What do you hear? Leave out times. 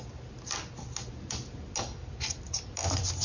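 Small disc magnets and aluminum toy parts clicking and tapping as they are handled and set down: a dozen or so faint, sharp clicks at irregular intervals.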